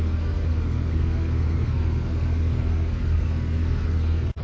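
Passenger ferry's engine running steadily as the boat cruises along a canal, heard as a loud, even low drone from inside the open cabin. It cuts off abruptly just before the end.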